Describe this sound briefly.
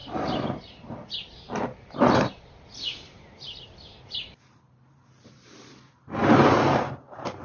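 Full glass pickle jars handled and set down on a wooden table.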